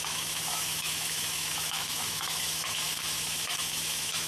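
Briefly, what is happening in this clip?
Chopped onions sizzling in hot oil with cumin seeds in a frying pan.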